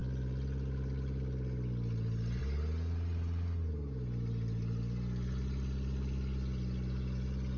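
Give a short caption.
Engine of a 4x4 stuck in a mud bog, running hard under load as it is pulled out on a recovery line. The revs dip and climb back several times.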